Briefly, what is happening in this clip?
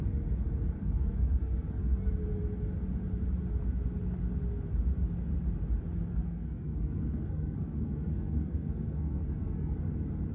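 Boeing 737-800 CFM56-7B jet engines at taxi power, heard inside the cabin at the over-wing window: a steady low rumble with a few steady hum tones.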